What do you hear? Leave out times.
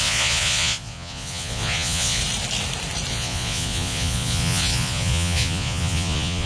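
Flour-coated eel pieces deep-frying in hot oil in a wok, a steady sizzle that breaks off abruptly a few times.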